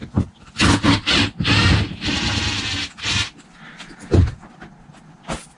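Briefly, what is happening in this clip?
Cordless electric screwdriver running in short bursts as it backs out the screws on an RC car.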